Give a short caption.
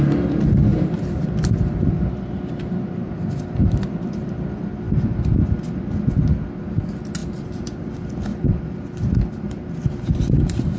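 Stiff cardstock puppet pieces being folded and slotted together by hand: scattered taps, clicks and scrapes of card against card and fingers, over a low steady hum.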